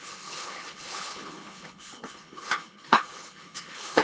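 Rustling of clothing and fishing gear being handled, with several sharp clicks and knocks in the second half, the loudest about three seconds in.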